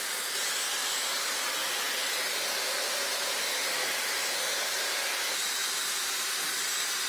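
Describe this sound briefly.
Dyson Supersonic hair dryer blowing at steady speed: an even, loud rush of air with a faint high whine, as it dries wet hair.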